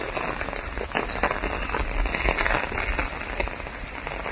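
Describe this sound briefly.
Heavy rain falling: a dense, steady patter of drops that swells and eases several times.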